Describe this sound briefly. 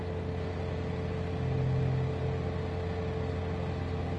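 Range Road RR400 wood chipper with its 13.5 hp Briggs & Stratton engine running steadily.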